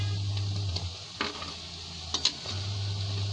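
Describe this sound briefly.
Pakodi fritters deep-frying in hot oil in a kadhai, the oil sizzling steadily, while a metal slotted spoon turns them, clicking and scraping against the pan several times.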